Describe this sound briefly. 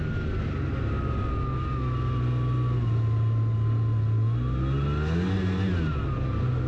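Taiga Varyag 550 snowmobile's two-stroke engine running under way.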